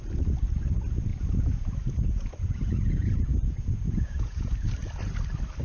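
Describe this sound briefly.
Wind buffeting the microphone on a kayak, with scattered knocks and rattles of fishing gear being handled in the boat.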